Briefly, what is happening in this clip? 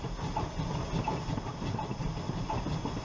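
Recording of a full-size steam train rolling by: cars clattering over rail joints with a deep rumble and steam hiss.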